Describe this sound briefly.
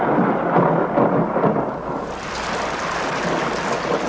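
Thunder rumbling with rain falling.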